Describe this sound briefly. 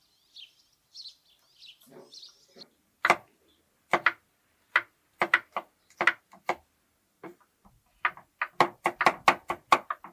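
Knife chopping on a wooden cutting board.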